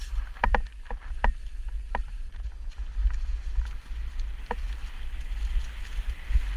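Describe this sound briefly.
Mountain bike descending a dirt singletrack: tyres rolling over dry leaves and roots, with many sharp rattles and knocks from the bike over bumps. Under it runs a steady low rumble of wind and jolting on the microphone.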